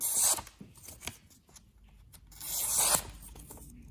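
A Buck 133 folding knife's 7Cr17 steel blade slicing through a sheet of paper, two short hissing cuts about two and a half seconds apart. The blade cuts very well: it comes sharp from the factory.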